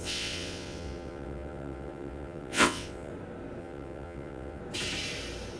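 Steady hum of an M7 railcar, heard from inside its restroom. Two sudden hisses, each fading over about a second, come early and about four and a half seconds in, and a single sharp knock, the loudest sound, falls between them about two and a half seconds in.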